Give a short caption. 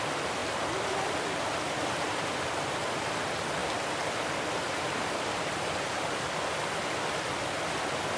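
River water rushing over a low weir and churning through shallow rapids: a steady, even rush of falling and tumbling water.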